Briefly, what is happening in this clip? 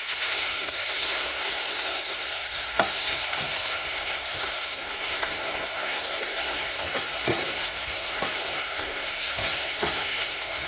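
Sliced onions with ginger-garlic paste frying in oil in a saucepan: a steady sizzle, stirred with a spatula that scrapes and knocks against the pan now and then with sharp clicks.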